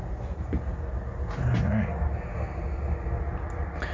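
A steady low rumble with a few faint light clicks, and a man saying "right" about two seconds in.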